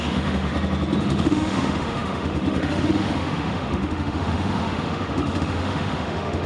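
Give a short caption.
Royal Enfield Classic 350's single-cylinder engine started on the electric starter: a brief whirr of cranking.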